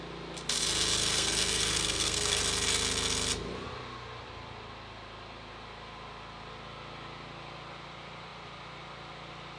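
MIG welding arc from a Miller Multimatic 220 burning wire: a loud, steady crackling hiss for about three seconds that cuts off suddenly as the overloaded Predator 9500 inverter generator trips its 30 amp breaker. The generator engine runs steadily underneath and eases once the load drops.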